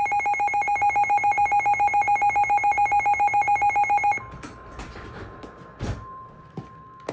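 Midland weather radio's alert alarm sounding for a severe thunderstorm warning: a loud, rapidly pulsing beep that stops about four and a half seconds in. After it a faint steady tone and a few clicks and bumps remain.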